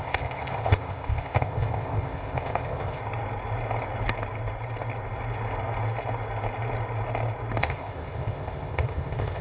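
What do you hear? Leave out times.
Bicycle riding along a wet paved trail, heard from a handlebar-mounted camera: steady low rumble of wind and road vibration with tyre noise on the wet surface, and scattered short knocks and rattles from bumps.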